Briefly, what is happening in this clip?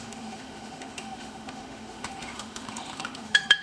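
Soaked chiles spooned with a plastic ladle from a steel pot into a glass blender jar: scattered clinks and knocks of the ladle against the pot and jar, with the wet drip of the soaking liquid, over a steady low hum.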